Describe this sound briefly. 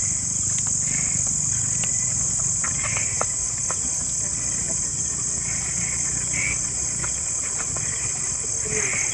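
Night-time chorus of crickets and other insects: a steady high-pitched trill, with scattered short chirps over a faint low hum.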